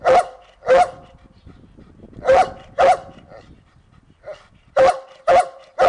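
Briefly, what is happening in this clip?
Dog barking repeatedly in short runs of several sharp barks with pauses between.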